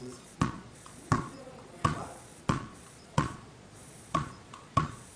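A pink Spalding high-bounce ball, a hollow rubber Spaldeen, bounced over and over by hand on a tile floor. Each bounce is a sharp smack with a short ringing tail, about one every 0.7 s, eight or so in all, with one longer gap partway through.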